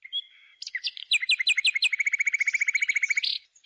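A songbird singing: a brief whistled note, a run of about six down-slurred notes, then a fast, even trill of repeated high notes that stops suddenly about three and a half seconds in.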